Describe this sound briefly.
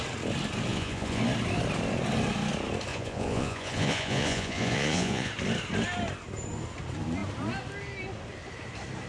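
Dirt bike engines revving up and down unevenly as riders pick their way up a rocky climb, with spectators talking and calling out throughout.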